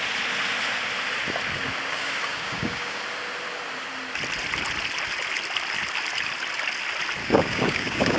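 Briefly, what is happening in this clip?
Cars driving through shallow floodwater on a road, tyres sending water swishing up in two swells, with a low engine hum underneath.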